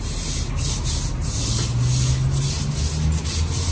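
Broom bristles scrubbing a wet tiled floor in repeated strokes, a scratchy swish with each push.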